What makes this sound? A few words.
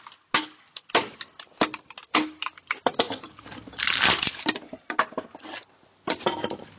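hatchet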